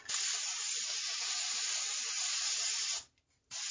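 Aerosol can of gold spray paint hissing as it sprays: one steady burst of about three seconds, a short pause, then spraying again near the end.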